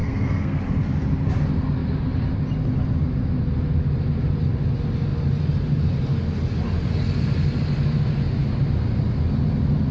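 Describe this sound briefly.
City bus engine and road noise heard from inside the cabin while cruising on a highway, a steady low drone.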